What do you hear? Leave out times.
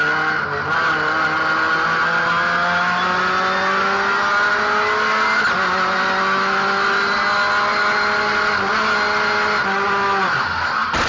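Race car engine heard loud from inside the cockpit at high revs.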